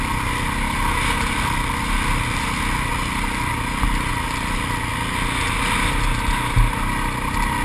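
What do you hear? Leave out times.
ATV engine running steadily under way on a sand trail.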